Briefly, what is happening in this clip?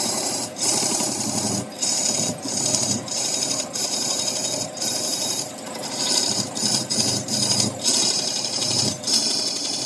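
Wood lathe turning a large wood blank while a turning tool cuts it: a fast, uneven run of knocks over steady scraping.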